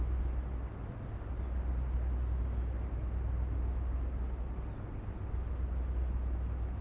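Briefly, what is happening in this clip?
A container ship's engine running.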